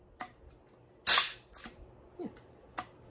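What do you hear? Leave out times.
3D-printed semi-automatic HPA (high-pressure air) Nerf blaster firing.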